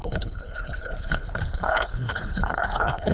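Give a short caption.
Water sloshing and gurgling around a camera held at and just under the surface of a pool, heard muffled and churning with many small knocks, as water sounds through an underwater action camera.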